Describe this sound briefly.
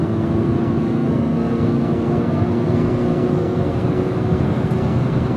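Jeep Cherokee's 2.2-litre Multijet four-cylinder turbodiesel at full throttle, heard from inside the cabin while accelerating hard at motorway speed.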